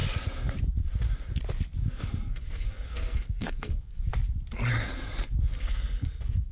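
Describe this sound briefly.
Footfalls of a runner climbing a steep dirt trail strewn with leaves and bark, as a run of short crunching strikes over a steady low rumble.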